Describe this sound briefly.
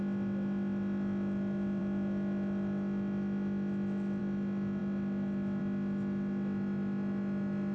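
Airbus A330-300's Rolls-Royce Trent 700 turbofan engines at climb thrust, heard inside the cabin beside the wing: a steady, loud drone with a strong low hum and several steady tones above it, unchanging throughout.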